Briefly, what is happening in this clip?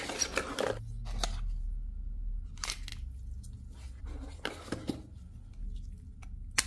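Handling sounds of tablet packaging and accessories: short bursts of rustling and scraping from the cardboard box and its inserts, with a few sharp clicks.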